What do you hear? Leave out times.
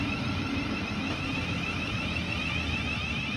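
Thameslink Class 700 electric multiple unit running into the station and slowing down.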